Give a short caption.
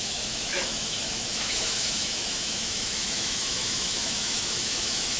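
Water splashing out of a tray into a sink.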